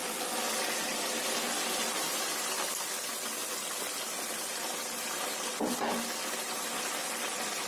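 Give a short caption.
A pan of bean-and-onion masala sizzling on the stove as gram-flour paste is stirred in with a wooden spatula.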